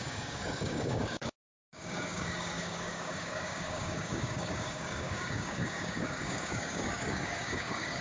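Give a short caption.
SK-5 Niva combine harvester at work, its engine, threshing machinery and straw chopper running steadily with a thin high whine.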